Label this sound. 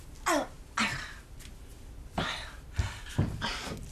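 sigh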